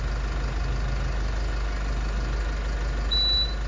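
Automatic tyre inflator beeping: a high beep starting near the end and repeating evenly, the signal that the tyre has reached the set 33 psi and the hose can be disconnected. Under it, a steady low hum and hiss.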